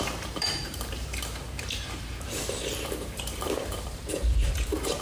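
Two people eating: quiet chewing and mouth sounds with scattered faint clicks of cutlery on bowls, and a couple of soft low knocks near the end.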